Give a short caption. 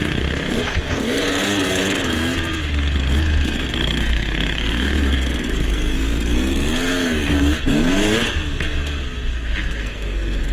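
Dirt bike engines running through a trail ride, the nearest one rising and falling in pitch as it is revved and ridden over rough ground.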